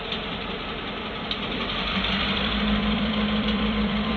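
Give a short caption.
Diesel freight locomotive approaching.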